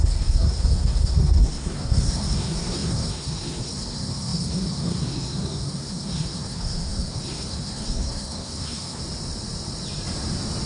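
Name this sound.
insects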